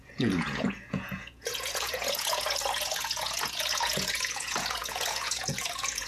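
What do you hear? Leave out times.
Water poured from a plastic pitcher into a plastic bucket of strawberry jam, splashing steadily to thin the thick jam into a wine must.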